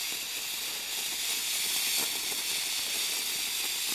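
Ground fountain firework hissing steadily as it sprays a column of sparks.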